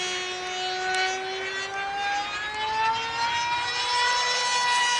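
Engine of a high-speed RC delta-wing model aircraft droning in flight, a steady buzzing tone whose pitch slowly rises, then drops sharply near the end as it grows louder and passes by.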